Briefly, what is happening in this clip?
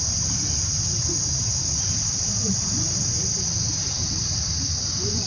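A steady, high-pitched chorus of insects shrilling without a break in rhythm, over a low rumble.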